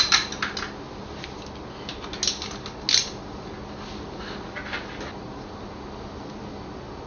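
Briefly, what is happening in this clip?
Steel hand tools clinking on an engine's timing-belt tensioner.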